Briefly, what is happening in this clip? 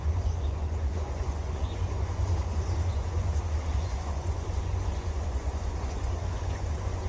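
Sea Ray Sundancer cruiser under way, a steady low rumble of its Mercruiser engines mixed with wind on the microphone.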